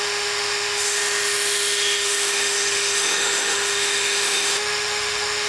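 Table saw running with a steady whine, cutting through wood from about a second in until near the end, which adds a harsh sawing hiss; the motor cuts off just before the end.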